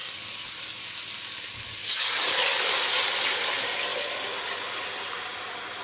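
Vegetables and tomato paste sizzle in hot fat in a roaster. About one and a half seconds in, the strained red-wine marinade is poured in to deglaze the pan, giving a loud hissing splash that slowly dies down as the pouring goes on.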